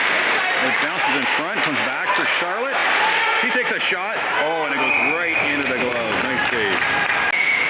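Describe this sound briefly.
Indistinct overlapping voices calling out in an echoing ice arena, with scattered sharp clacks of sticks and puck against the ice and boards.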